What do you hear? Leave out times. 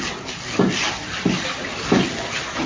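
Steel plastering trowel working wet cement render on a concrete wall.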